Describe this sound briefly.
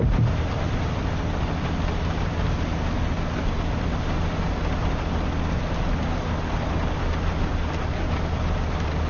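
Inside a car driving on a wet highway: steady tyre and road hiss with a low engine hum.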